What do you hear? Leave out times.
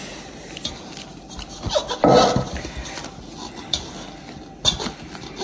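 Sticky bread dough being pulled off the sides of a stainless steel bowl and beaten by hand: scattered soft taps and clicks against the metal.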